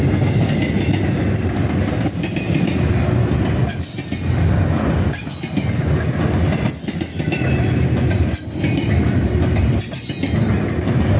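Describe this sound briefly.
Double-stack intermodal freight train of container well cars rolling past close by: a steady loud rumble of steel wheels on rail.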